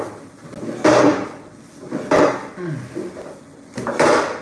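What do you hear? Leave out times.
Handling knocks and thuds on a wooden table as a person settles at it.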